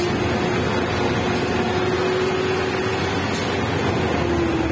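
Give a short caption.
Auto-rickshaw's small engine running under way, heard from inside the open passenger cabin with a steady rush of wind and road noise.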